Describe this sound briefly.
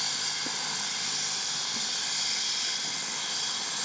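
Helicopter running steadily on the ground, not yet lifting off: a continuous loud engine and rotor noise with a faint steady whine.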